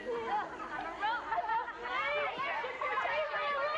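A group of teenage girls' voices shouting, laughing and chattering over one another in a mocking chant.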